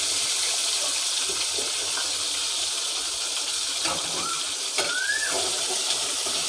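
Hot oil sizzling steadily around a rohu fish head frying in a pot.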